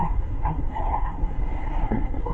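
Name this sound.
pouring water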